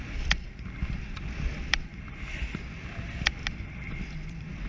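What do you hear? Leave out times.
Head alpine skis sliding and carving down a groomed slope: a steady scraping hiss over a low rumble, with scattered sharp clicks throughout.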